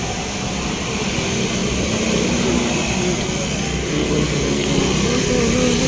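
Road traffic with motorcycles passing, mixed with people talking indistinctly.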